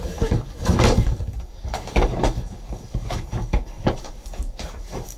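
Cardboard hobby boxes knocking and scraping as they are slid out of a cardboard shipping case and stacked on a table: a run of irregular knocks, the loudest about a second in.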